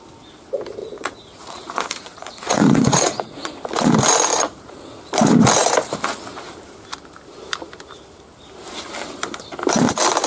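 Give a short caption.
Hitachi two-stroke chainsaw being pull-started again and again.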